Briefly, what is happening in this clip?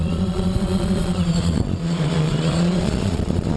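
DJI Phantom quadcopter's motors and propellers buzzing steadily in flight, heard through the camera mounted on the drone, over a rush of wind.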